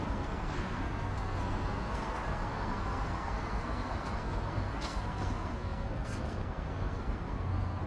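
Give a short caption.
Steady city traffic rumble of passing vehicles.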